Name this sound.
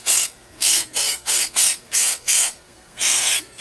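aerosol spray can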